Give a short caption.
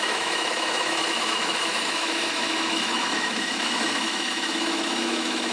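A cordless drill spins a golf ball core against a clamped wood rasp, shaving it down. The result is a loud, steady rasping and grinding over the drill's motor whine.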